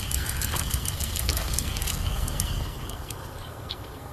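Outdoor ambience: rapid, irregular high-pitched clicks and chirps over a low rumble, dying away about three seconds in.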